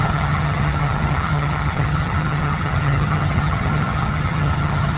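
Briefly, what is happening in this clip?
Passenger train running along the track, heard from inside the carriage.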